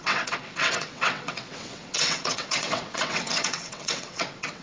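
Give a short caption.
Light irregular clicks and taps of metal parts being handled at a dirt bike's handlebar mount, as the bar, clamp and bolts are set in place by hand.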